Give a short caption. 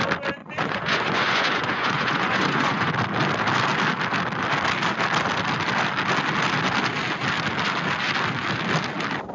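Strong wind buffeting the microphone in loud gusts.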